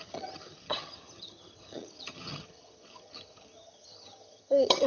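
Light knocks and handling of a metal wok and a plastic colander, then near the end a loud scraping, rustling burst as boiled rice is tipped from the wok into the colander to drain.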